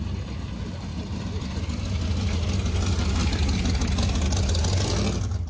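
Car engine running with a deep, steady exhaust note that grows louder from about two seconds in, then drops away suddenly near the end.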